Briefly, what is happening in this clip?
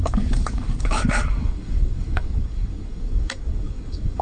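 Scattered sharp clinks of a metal spoon, bottles and jars against a ceramic bowl while green mango sauce is seasoned, about ten separate clinks.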